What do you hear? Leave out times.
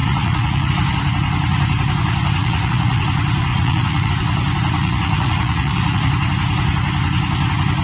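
The 22 HP diesel engine of a portable hydraulic water-well drilling rig running steadily while the rig drills.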